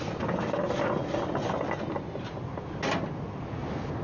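Lit charcoal briquettes clattering out of a metal charcoal starter onto a steel table: a quick run of rattles and knocks, then one louder knock about three seconds in.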